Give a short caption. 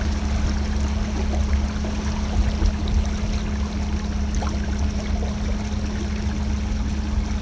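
Water trickling and splashing against the hull of a slowly moving boat, over a steady low hum.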